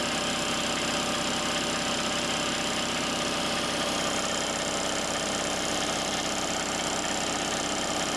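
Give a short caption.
1993 Craftsman 30-gallon, 5 HP, 240 V air compressor running steadily and loudly, with a high whine over the pump's din.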